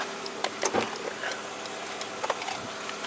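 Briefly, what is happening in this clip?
Honda D17 1.7-litre four-cylinder engine idling steadily.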